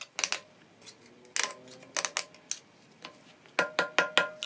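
A drill bit worked by hand, scraping and clicking against the hard packing around a broken vial inside a level's metal vial tube. It makes a run of separate sharp clicks and scrapes, and a cluster about three and a half seconds in leaves the tube ringing briefly.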